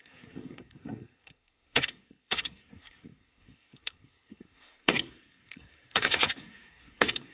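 AK-pattern assault rifles fired at close range in single shots and short bursts, irregularly spaced a second or more apart, with the longest burst about six seconds in.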